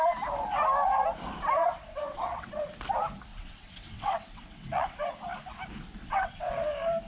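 A pack of rabbit hounds baying and yelping on a rabbit's trail: many short, overlapping calls that come irregularly, fairly faint. The dogs are giving tongue while running the rabbit's scent.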